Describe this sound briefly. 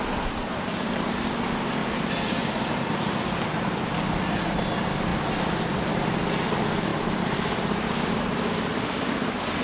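Outboard motorboat running on open water.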